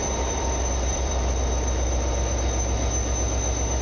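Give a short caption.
Train running along the rails.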